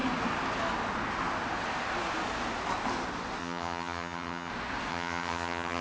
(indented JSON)
{
  "title": "pedestrian crossing, near river, Gojo, Kyoto - crossings sonority",
  "date": "2014-11-05 16:13:00",
  "description": "traffic signals, cars, mopeds, people, river ...",
  "latitude": "35.00",
  "longitude": "135.77",
  "altitude": "34",
  "timezone": "Asia/Tokyo"
}